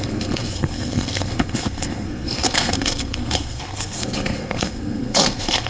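Trading cards and their plastic and paper packaging being handled: light crinkling and scattered small clicks, with a sharper click about five seconds in.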